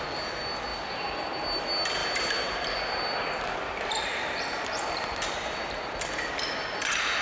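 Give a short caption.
Foil bout on a hardwood gym floor: sharp stamps and thuds of the fencers' feet and occasional clinks of the blades.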